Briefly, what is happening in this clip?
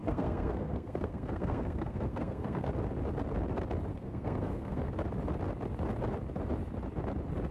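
Wind buffeting the microphone held out beside a moving passenger train, with the train's running noise underneath.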